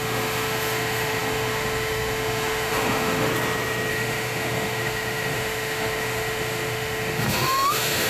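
A cordless drill-driver with a Torx T25 bit spins up for about a second and a half near the end, its motor whine rising, as it backs out a screw holding a plastic interior trim panel. Underneath, a steady fan-like hum.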